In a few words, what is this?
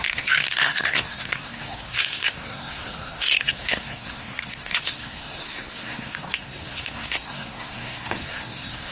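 bamboo shoot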